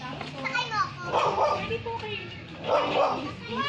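A dog barking twice, about a second and a half apart, amid people's voices.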